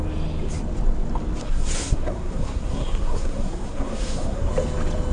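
Wind buffeting the microphone on an open boat, a heavy low rumble, over a steady hum from the boat's motor. The wind rumble drops away suddenly at the very end.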